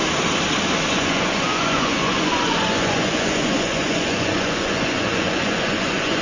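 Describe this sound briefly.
Hindware Snowcrest 38-litre air cooler running, its fan blowing a steady rush of air through the front louvres.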